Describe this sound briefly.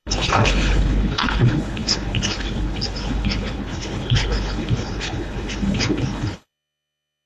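Pencil writing on paper in a workbook.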